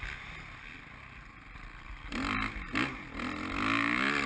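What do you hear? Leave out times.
Motocross bike's engine, heard from the bike itself, revving hard and easing off over and over, its pitch climbing and dropping with each burst of throttle through the track's turns and straights.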